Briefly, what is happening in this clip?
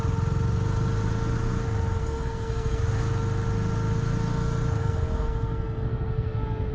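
KTM 250 Duke's single-cylinder engine running at low road speed, with wind and tyre noise on a wet road.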